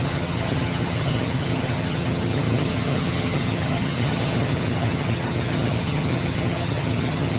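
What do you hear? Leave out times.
High-wing, strut-braced light aircraft in level flight, heard from the cabin: a steady piston engine and propeller drone with a strong low hum, over rushing wind noise.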